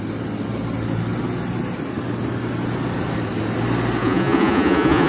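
Engine of a small dump truck loaded with soil, running steadily under load and growing gradually louder.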